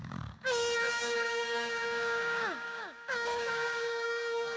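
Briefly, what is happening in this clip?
A man imitating a vehicle with his voice into a microphone: a noisy build-up and a low rumble.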